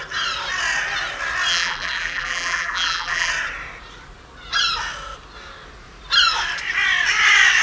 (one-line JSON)
{"title": "Birds in centre The Hague - Seagulls, Crows and Jackdaws", "date": "2016-06-19 11:30:00", "description": "An 'aerial battle' above my house between seagulls, crows and jackdaws.\nBinaural recording", "latitude": "52.08", "longitude": "4.31", "timezone": "Europe/Amsterdam"}